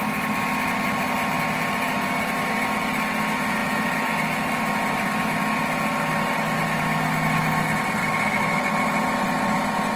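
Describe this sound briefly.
An automatic bead-making wood lathe runs steadily as its cutter turns beads from a spinning wooden blank.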